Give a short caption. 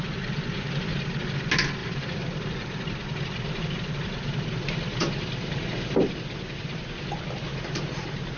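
Steady low hum with scattered light clicks and knocks at irregular intervals, from small cockpit items such as the microphone being picked up and handled.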